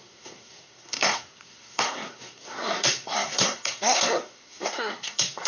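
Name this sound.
crow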